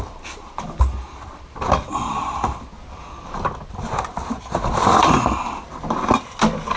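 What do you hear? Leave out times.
Hands rummaging through stored belongings: scattered knocks and clatter of objects being moved.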